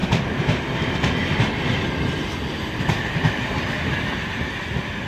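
Vintage railway passenger coaches rolling past at low speed, their wheels rumbling and knocking over the rail joints. The sound fades as the last coach passes and the train draws away.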